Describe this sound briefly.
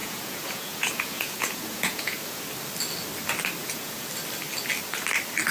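A cat eating from a bowl: faint, irregular chewing clicks and lapping smacks.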